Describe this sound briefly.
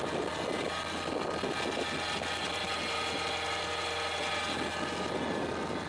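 1973 GMC 6200 truck's six-cylinder gasoline engine running steadily.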